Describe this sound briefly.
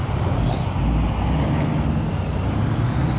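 A car's engine and exhaust heard from a hood-mounted camera while driving, the engine note rising and falling with the throttle, over steady wind and road noise.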